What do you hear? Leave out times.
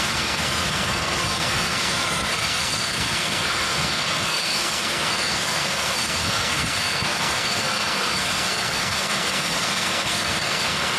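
Handley Page Victor K.2's Rolls-Royce Conway turbofan engines running steadily on the ground during start-up: a steady high whine over a broad rushing noise.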